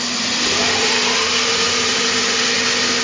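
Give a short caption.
Rambo 5V CNC vertical milling machine running: a steady mechanical hum with a constant tone and a high hiss.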